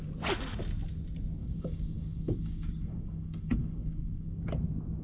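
A cast with a fishing rod: a swish about half a second in, then line whirring off the reel and slowing down. After it come a few scattered light clicks and ticks over a steady low rumble.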